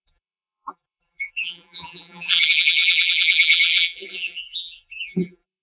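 Recording of an American robin: scattered high chirps, then a rapid run of about twenty sharp notes lasting about a second and a half, then a few softer chirps.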